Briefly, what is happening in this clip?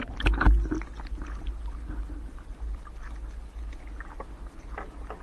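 Trammel net being hauled by hand into a small boat.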